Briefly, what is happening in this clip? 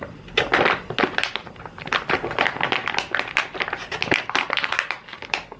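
Printed plastic food pouch crinkling as it is squeezed and shaken to empty the stew inside.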